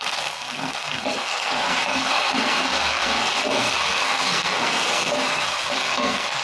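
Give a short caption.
Tomato pieces going into hot mustard oil and fried onions in an aluminium kadai.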